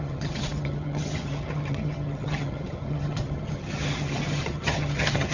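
Steady low rumble of background noise, with a few faint rustles and clicks of a vinyl picture disc in a clear plastic sleeve being handled, more of them near the end.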